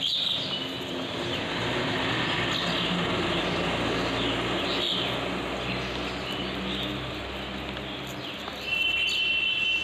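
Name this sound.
vehicle engine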